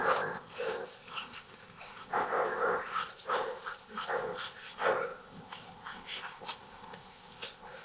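A dog barking in short repeated bursts as it is worked in protection bite training, with a single sharp crack about six seconds in.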